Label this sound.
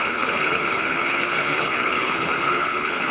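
ATV engine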